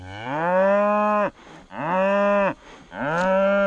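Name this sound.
calf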